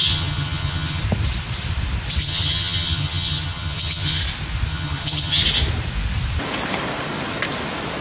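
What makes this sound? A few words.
birds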